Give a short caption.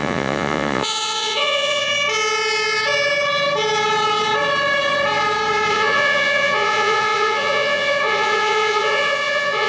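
Scania fire tanker's diesel engine running as it pulls away, with street noise.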